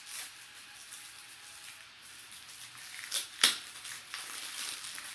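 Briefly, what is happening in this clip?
Trading cards in plastic holders being handled and shuffled through: rustling and light plastic clicks.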